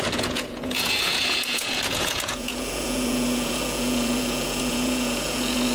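Videocassette recorder taking in a cassette: a quick run of clicks and a clatter as the tape goes in, then the tape mechanism running with a steady whirr and a pulsing hum.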